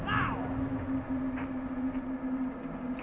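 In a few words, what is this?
explosion rumble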